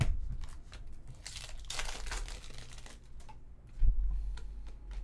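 Trading-card pack wrappers crinkling and a stack of cards being flipped through by hand, with a few sharp clicks and a low bump about three and a half seconds in.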